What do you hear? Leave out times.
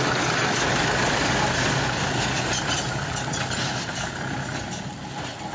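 Motor vehicle engine passing on a dirt road.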